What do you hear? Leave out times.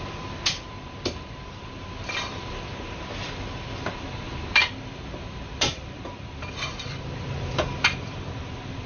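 Chinese cleaver chopping marinated goose neck on a round chopping block.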